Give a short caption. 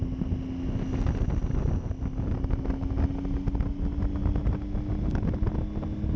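Wind rushing over the microphone of a moving motorcycle, over the faint running note of a Triumph Tiger 800 XCx's three-cylinder engine.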